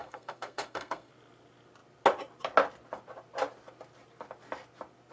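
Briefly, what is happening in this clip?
Hands handling small objects: light clicks and taps.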